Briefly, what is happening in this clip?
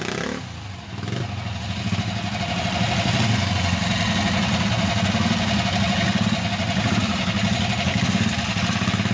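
Vintage trial motorcycle engine running at low revs, the throttle opened and closed again and again so the revs rise and fall.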